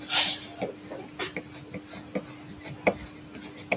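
Pencil sketching on a wooden board: a run of faint, short scratchy strokes, over a faint steady hum.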